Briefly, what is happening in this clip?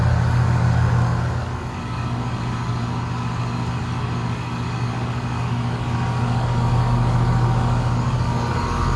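2018 Goodman 3-ton central air conditioner's outdoor condensing unit starting up.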